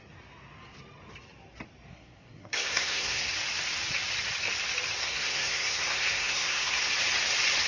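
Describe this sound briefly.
Raw chicken pieces sizzling on a hot grill pan over a portable gas stove.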